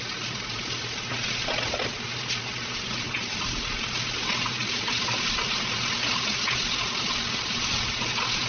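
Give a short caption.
Chicken pieces and potato sizzling as they brown in hot oil in a frying pan, a steady hiss broken by scattered sharp clicks and pops.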